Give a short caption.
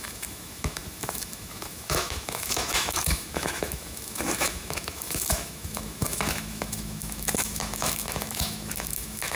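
Foam-bead slime (floam) being peeled out of a plastic palette tray and squeezed by hand, giving dense, irregular sticky crackles and pops.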